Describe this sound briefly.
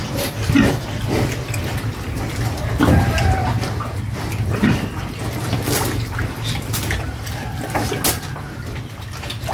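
Young pigs feeding side by side at a trough, making irregular eating noises at the feed, with scattered short grunts and a few sharp knocks.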